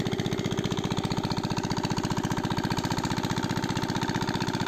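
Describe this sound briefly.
Small homemade diesel engine.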